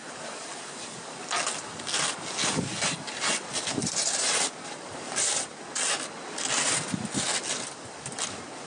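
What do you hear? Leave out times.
Fabric of a pair of Njord bib sailing trousers rustling and swishing as they are handled and pulled on, in a string of short rubbing swishes.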